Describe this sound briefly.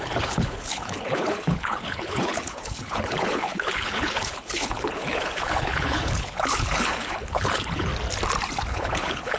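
Kayak paddling on calm water: paddle blades dipping and splashing with dripping water, and a few sharper knocks.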